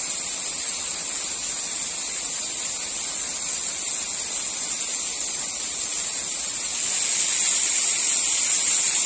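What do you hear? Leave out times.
Thin ephemeral waterfall falling down a rock face onto stones.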